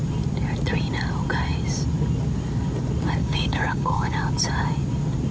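A person whispering faintly in two short stretches, the second starting about two and a half seconds in, over a low steady hum.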